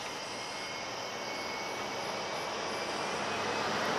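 A car driving past on the road through the tunnel: steady engine and tyre noise that grows louder toward the end.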